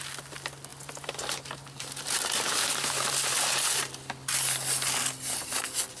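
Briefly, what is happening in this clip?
Metal hand scoop scraping through crushed, granular biochar in a plastic bucket, and the char pouring into a plastic bag that crinkles as it is held open. The crunching and rustling comes in several long stretches as scoop after scoop is filled and tipped in.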